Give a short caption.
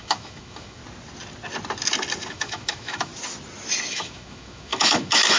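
Scattered plastic and metal clicks and knocks as the frame holder arm of a Brother PR600-series embroidery machine is moved and refitted on its rail by hand.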